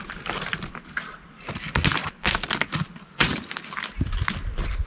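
Several sharp knocks and clacks of hard objects, the loudest about two seconds and three and a half seconds in, with crunching and shuffling in between.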